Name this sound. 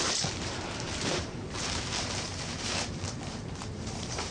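plastic bag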